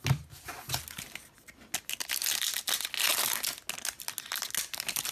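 Wrapper of an Upper Deck Series 1 hockey card pack being torn open and crinkled by hand. A few light knocks come first; the crackling starts about two seconds in and is loudest in the middle.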